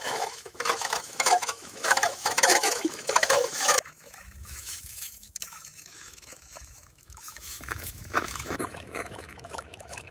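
Hand ice auger pumped up and down in a freshly drilled hole in lake ice, churning and sloshing slush and ice water in loud, rough bursts that stop suddenly about three and a half seconds in. Quieter scraping follows as the loose ice is scooped out with a slotted spoon, and near the end a dog laps water from the hole.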